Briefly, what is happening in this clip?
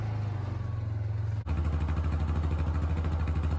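Off-road vehicle's engine running steadily while driving through the woods.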